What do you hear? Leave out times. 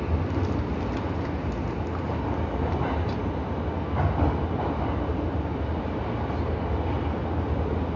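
Subway train running, heard from inside the carriage: a steady rumble with a few short sharp clicks.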